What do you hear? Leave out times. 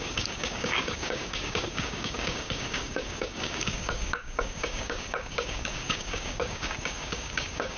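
Wooden pestle pounding red chillies in a wooden mortar.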